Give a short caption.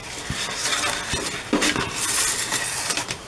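Adhesive paper tape being peeled off the border of a watercolour sheet, with paper rustling and a few light knocks as the sheet is handled on the table.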